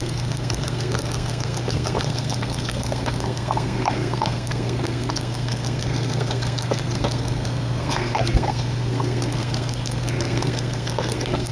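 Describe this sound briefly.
Young jackrabbit suckling milk from a feeding bottle's nipple: irregular small wet clicks and smacks of its mouth, over a steady low hum.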